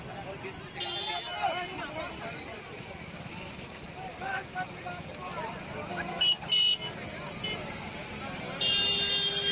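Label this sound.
car horn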